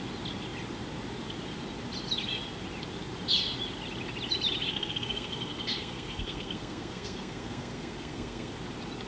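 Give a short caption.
Small birds calling: scattered high chirps and several short buzzy trills, over a steady low background hum of outdoor noise.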